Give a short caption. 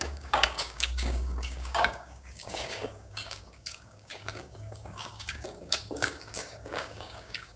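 Two people chewing and eating with their hands: wet mouth smacks, bites and occasional crunches of rice, chicken curry and vegetables, coming at uneven intervals.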